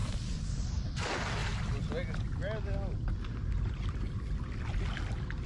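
A cast net thrown over water: a quick swish as it leaves the hands, then a rushing splash as it lands about a second in. Wind rumbles on the microphone throughout.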